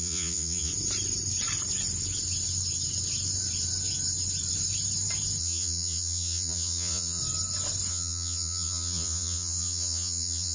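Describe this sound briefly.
A steady, high-pitched chorus of chirring insects, with scattered faint clicks over it.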